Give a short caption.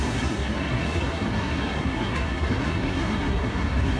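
Electric trains moving through a railway station: a steady rumble of wheels on track, first from a VR Sm4 electric multiple unit.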